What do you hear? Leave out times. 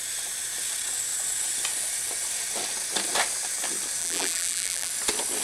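Geotrax toy train locomotive's small battery-powered motor and gears whirring steadily as it runs along plastic track, growing a little louder, with a few light clicks.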